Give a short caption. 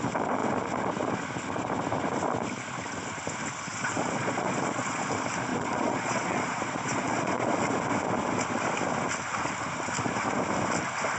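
Swimming-pool water heard from under the surface: a steady hiss and gurgle with many small clicks, plus the splashing of a swimmer's front crawl arm strokes and kicks as she swims past.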